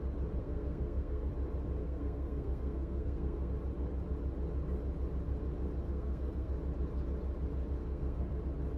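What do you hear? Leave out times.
Inside the cabin of a 2006 Orion VII low-floor transit bus: its Cummins ISL9 diesel and Allison automatic drivetrain running steadily, a constant low drone with a steady hum over it. A few faint clicks come through.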